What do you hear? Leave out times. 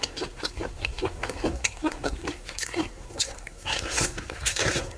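Close-miked eating sounds: chewing and biting into meat and fufu with vegetable soup, with many irregular sharp wet mouth clicks and small crunches.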